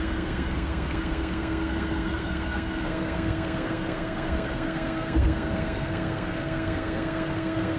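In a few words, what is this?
spray can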